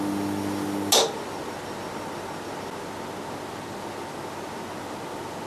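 Camera being handled: a couple of light clicks over a low steady hum, then one sharp click about a second in, after which the hum stops and only faint hiss remains.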